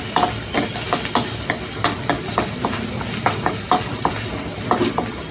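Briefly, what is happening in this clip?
Wooden spatula scraping and knocking against a stainless steel wok as chopped garlic and shallots are stir-fried in hot oil.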